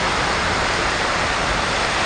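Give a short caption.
A large public fountain's many water jets splashing steadily into the basin.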